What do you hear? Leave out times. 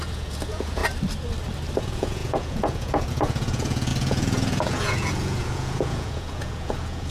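A large cleaver chopping cooked offal (intestines and stomach) on a cutting board: irregular sharp knocks.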